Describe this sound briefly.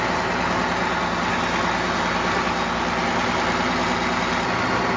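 Boat engine running steadily while the boat is underway, a constant drone with the rush of water and wind beneath it.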